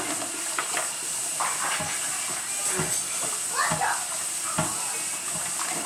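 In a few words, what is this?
kitchen faucet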